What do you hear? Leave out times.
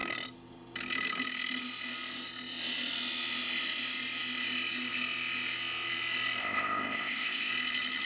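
Carbide scraper cutting an ash blank spinning on a wood lathe at about 2,000 RPM: a steady, high scraping hiss over the lathe's hum.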